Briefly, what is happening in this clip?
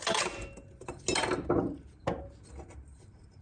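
Steel pick tool prying and scraping at the bent tabs of a rusty pressed-steel toy truck cab, giving irregular metallic clicks, scrapes and light knocks as the parts are worked loose and handled.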